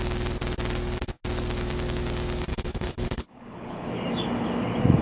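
Hissing static with a steady underlying hum, dropping out briefly once and cutting off suddenly about three and a half seconds in. Quiet outdoor background sound then fades in, with a couple of faint chirps.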